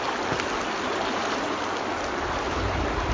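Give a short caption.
Creek water running steadily, an even rushing hiss.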